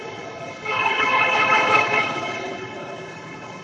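A horn sounds once, a steady note held for about a second and a half, starting about a second in and loud over the background.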